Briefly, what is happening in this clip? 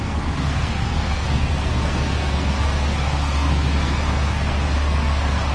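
Wind buffeting the camera microphone.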